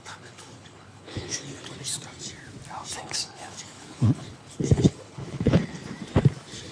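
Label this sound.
whispering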